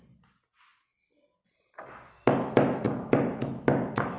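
Stone pestle pounding broken slate pencils in a stone mortar. After a brief pause, rapid crunching strikes start about two seconds in, roughly three or four a second.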